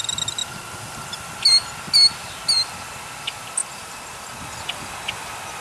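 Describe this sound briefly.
Distant Airbus A300-600 jet engines giving a faint, steady high whine over a low rumble as the airliner rolls out after touchdown.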